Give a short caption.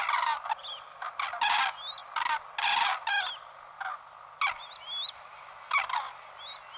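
Common cranes calling.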